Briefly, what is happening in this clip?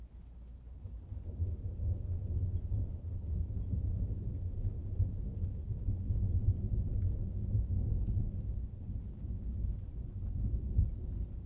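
Thunderstorm.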